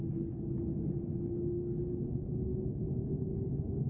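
Airbus A330-300's jet engines heard inside the cabin: a steady low rumble with an engine whine that rises slowly in pitch.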